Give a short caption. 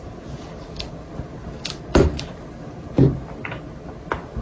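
Paper rustling and crinkling as hands fold and crease it around a book's cover, with scattered sharp taps.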